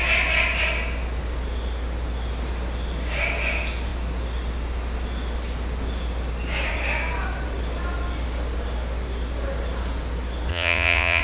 Woody House, 南投縣埔里鎮桃米里 - In the restaurant
Frogs sound, In the restaurant, at the Bed and Breakfast
Nantou County, Taiwan, 2 September, ~21:00